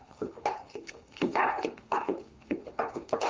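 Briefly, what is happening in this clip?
A spatula mashing ripe banana against the bottom and sides of a plastic measuring jug.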